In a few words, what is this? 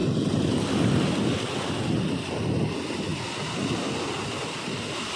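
ocean waves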